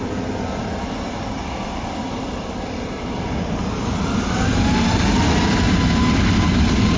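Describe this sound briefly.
Boeing 737 MAX 8-200's CFM LEAP-1B jet engines spooling up to takeoff thrust.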